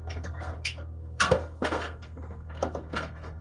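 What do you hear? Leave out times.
Metal clicks and knocks as a propane regulator's brass fitting and tube are worked into the side inlet of a Coleman two-burner propane camp stove and tightened by hand.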